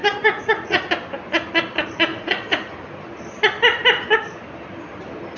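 Indian ringneck parrot making a rapid run of short chattering notes, about five a second, then a shorter burst of notes in the middle and one short harsh squawk near the end.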